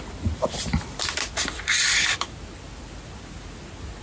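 Mostly near silence, with a few faint clicks in the first two seconds and a short, soft scrape about two seconds in, like light handling of tools or the painted board.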